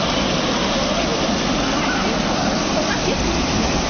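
Mountain stream rushing over rocks and a small waterfall: a steady, even rush of water.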